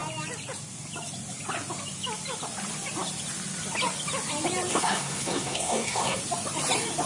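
Chickens clucking: many short calls that grow busier from about halfway through.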